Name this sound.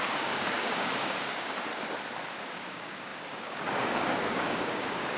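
surf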